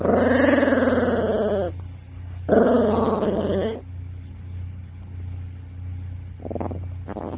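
A small Yorkie mix dog growling in protest at being woken: two long, loud growls in the first half, then two brief, fainter grumbles near the end.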